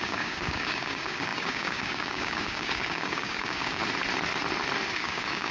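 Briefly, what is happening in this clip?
Heavy rain falling steadily, with many individual drops striking close by.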